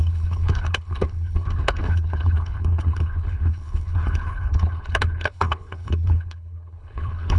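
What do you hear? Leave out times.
Mountain bike riding down a dirt singletrack: heavy wind rumble on the microphone over tyres rolling on dirt and stones, with sharp clicks and rattles from the bike over bumps.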